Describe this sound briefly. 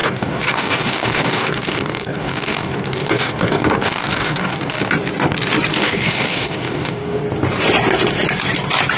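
A cardboard box being opened by hand and plastic-bagged contents crinkling and rustling as they are lifted out, with scattered light knocks and clicks.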